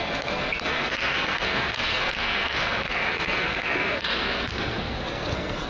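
Irregular sharp clicks of table tennis balls striking bats and tables, echoing in a large hall over a steady background murmur.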